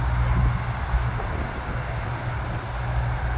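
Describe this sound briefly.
Business jet taxiing at a distance: a steady engine hiss and a thin high whine over a deep, uneven rumble.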